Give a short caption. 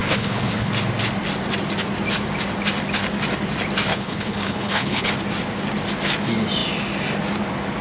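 Tissue pad wiping and polishing a black photographic plate: a long run of quick rubbing strokes with small clicks and taps, over a faint steady hum.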